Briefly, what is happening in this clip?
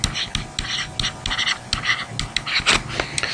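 Stylus writing by hand on a tablet screen: faint, irregular taps and short scratches as the letters are drawn.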